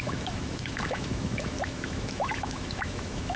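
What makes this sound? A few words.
pouring liquid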